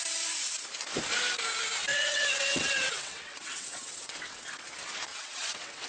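Electric power tools grinding and sanding a handle blank: a steady abrasive hiss with a thin whine that shifts pitch a few times, and a couple of sharp knocks about a half and two and a half seconds in.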